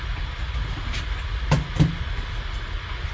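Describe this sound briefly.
Gloved hands handling a cardboard card box and its contents: four short taps and clicks.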